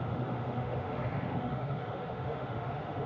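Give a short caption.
Steady rumble of a moving vehicle heard from inside as it travels, with a low hum and no distinct knocks or breaks.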